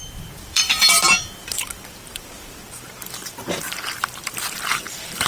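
An egg is cracked with a sharp tap on the rim of a steel bowl, followed by a few clinks about a second in. Then come soft wet squishing sounds as hands mix boneless chicken pieces in their egg, cornflour and spice marinade.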